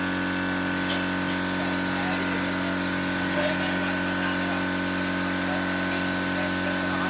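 A motor or engine running steadily at constant speed, a continuous drone that holds one pitch without change.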